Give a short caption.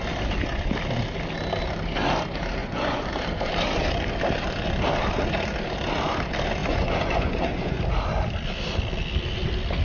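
Cyclocross bike ridden hard around a race course: a steady rumbling noise of wind and tyres, with scattered rattles and knocks from the bike over rough ground.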